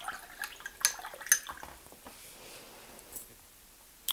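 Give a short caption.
A watercolour brush rinsed in a glass water jar: a cluster of light clinks and small splashes against the glass.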